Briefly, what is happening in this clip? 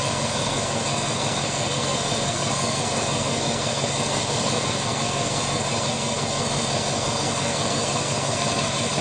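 Alsthom diesel-electric locomotive's engine running steadily at idle, a deep continuous drone.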